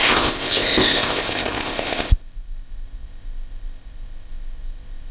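Hiss with faint rustling handling noise, broken off by a sharp click about two seconds in. After the click only a steady electrical mains hum remains.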